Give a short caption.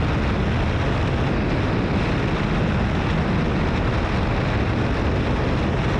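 Yamaha R15 V3's 155 cc single-cylinder engine running steadily at highway cruising speed, around 130 km/h, mixed with a constant loud rush of wind over the rider-mounted microphone.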